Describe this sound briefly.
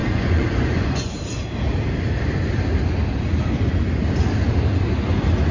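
Double-stack intermodal container well cars of a long freight train rolling past: a steady, loud rumble of steel wheels on rail.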